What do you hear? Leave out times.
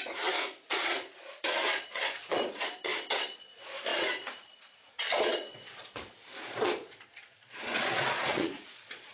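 A hand brush and scraping on the window sill make irregular rubbing strokes.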